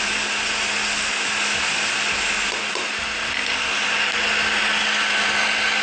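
Electric blender running steadily, grinding a thick tamarind-and-date chutney: a constant motor hum under a whirring rush, growing louder from about four and a half seconds in. A couple of sharp clicks about two and a half seconds in.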